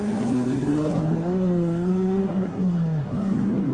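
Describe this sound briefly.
Ford Focus RS Mk1's turbocharged four-cylinder engine driven hard, its pitch climbing and dropping again and again through gear changes and lifts, with tyres squealing in the corners.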